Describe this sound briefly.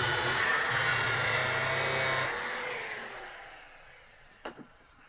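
Angle grinder with a cutting disc grinding into the aluminium can of a 3-farad car-audio capacitor, a loud whining grind.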